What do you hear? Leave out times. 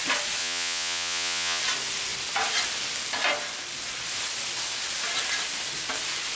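Noodles, meat and vegetables sizzling on a Blackstone steel flat-top griddle in a steady hiss, while a metal spatula scrapes and taps the griddle surface in an irregular run of short strokes as the food is tossed.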